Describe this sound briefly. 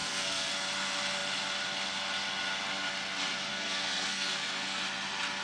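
Tractor engine under load driving a tractor-drawn single-row forage harvester as it chops standing maize for silage: a loud, steady drone at even pitch with a noisy rush on top.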